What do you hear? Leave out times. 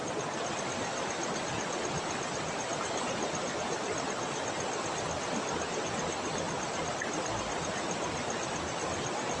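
Steady rushing of river water, an even hiss without pause.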